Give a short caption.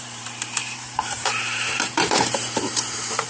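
Irregular clicks, taps and knocks of a small circuit board and its wires being handled and pushed into the plastic case of a Gallagher M800 fence energizer, over a low steady hum.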